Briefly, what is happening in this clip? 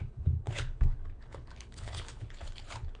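A cardboard trading-card box being opened and the foil card pack inside crinkling and tearing open by hand, in irregular crackles with a few light knocks of handling against the table.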